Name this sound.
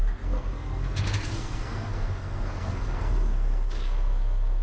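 semi truck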